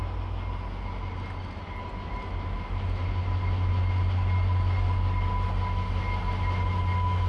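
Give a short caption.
VIA Rail passenger train led by an EMD F40PH diesel locomotive passing.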